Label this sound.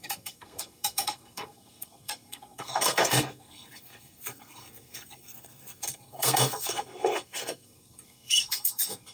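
tool handling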